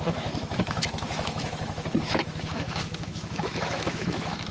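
Small boat engine running steadily with a low, even drone, with a few sharp knocks over it, the loudest about two and a half seconds in.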